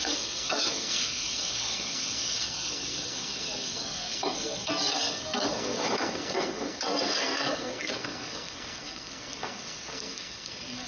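Phad Thai rice noodles sizzling in oil in a hot wok, with a metal spatula scraping and turning them against the wok. The scrapes come once early on, then several in quick succession in the middle, and the sizzle eases a little near the end.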